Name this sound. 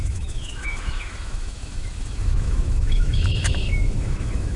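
outdoor ambience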